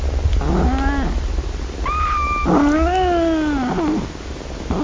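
Kittens meowing: four separate calls, a short rising mew about half a second in, a high, thin, level mew about one and a half seconds in, then at once a longer wavering meow of over a second, and a last short mew near the end.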